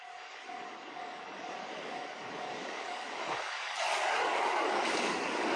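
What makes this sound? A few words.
train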